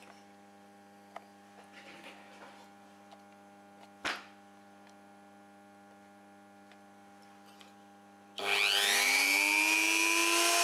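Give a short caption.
A faint steady hum with a couple of small clicks.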